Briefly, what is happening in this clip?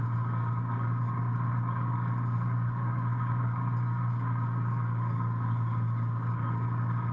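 Inboard engine of an MB Sports B52 wakesurf boat droning at a steady speed, a constant low hum, mixed with the rush of water from the boat's wake.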